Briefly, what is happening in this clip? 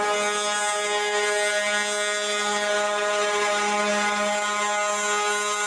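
A loud, steady horn tone held at one pitch without a break, most likely truck air horns sounding as the parade trucks pass.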